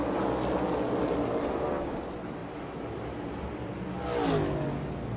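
Shouts from the celebrating crew right at the start, then a NASCAR Cup Series car's V8 engine running, with a race car passing by about four and a half seconds in, its pitch falling as it goes.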